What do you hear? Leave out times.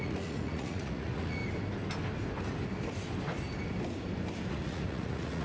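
A train rolling past: a steady low rumble, with wheels clicking over rail joints and a few brief high-pitched wheel squeals.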